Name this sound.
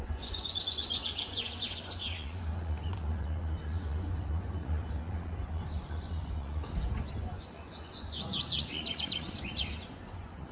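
bird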